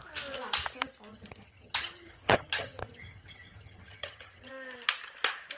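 Toy Nerf blasters being handled and fired: several sharp pops and clacks at irregular intervals, with short bits of a child's voice between them.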